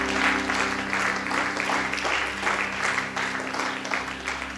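Congregation applauding faintly, the clapping thinning out near the end, over a faint low steady hum.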